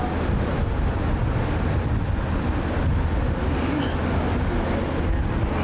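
Loud, steady low hum and hiss from an old, noisy recording, with no recitation audible through most of it. A long held recited note ends just after the start.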